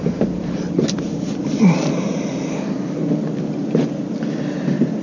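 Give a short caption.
Scattered knocks and bumps of someone moving about and handling gear in a small fishing boat, over a steady low hum.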